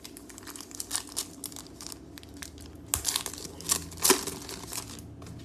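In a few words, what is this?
card pack wrapper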